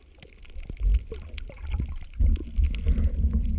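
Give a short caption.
Underwater sound picked up by a camera in a waterproof housing: a low rumble of water moving against it that swells and fades, with gurgling and scattered crackling clicks.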